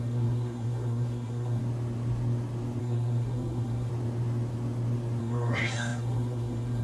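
A tabby cat meows once, about five and a half seconds in: a short meow that rises and then falls. A steady low hum runs underneath.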